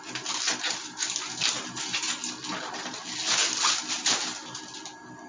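Small cardboard box being handled and opened: a run of scraping, rustling rubs of cardboard against cardboard and fingers, dying down about four and a half seconds in.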